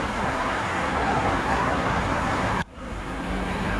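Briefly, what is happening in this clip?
Road traffic.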